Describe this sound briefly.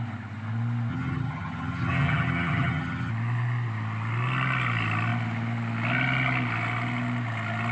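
Diesel engines idling steadily.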